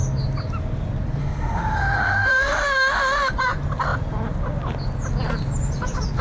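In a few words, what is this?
chicken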